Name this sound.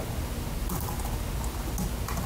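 computer keyboard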